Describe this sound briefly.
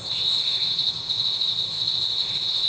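Insects droning in a loud, steady, high-pitched chorus.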